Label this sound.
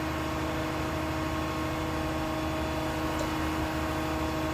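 concrete pump truck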